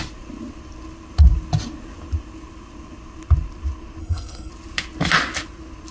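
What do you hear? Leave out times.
Hands pulling apart raw ground beef and setting portions on a plastic-wrapped kitchen scale and a paper plate: scattered soft taps, a few low thumps and short rustles.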